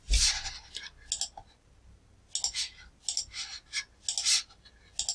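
Scattered clicks of a computer keyboard and mouse, some single and some in quick pairs, with short quiet gaps between them.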